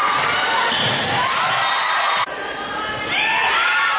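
Sounds of a volleyball rally on a hardwood gym floor: shoes squeaking, the ball being struck, and voices of players and spectators echoing in a large hall.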